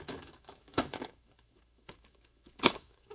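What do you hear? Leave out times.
Plastic ice maker cover and ice bucket of a Samsung fridge freezer being refitted: clicks and knocks of plastic on plastic.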